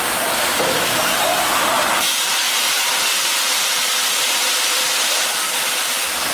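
Automated cold-chamber aluminium die casting cell running: a steady, loud hiss of machinery, with the low rumble beneath it dropping away from about two seconds in until about six seconds in.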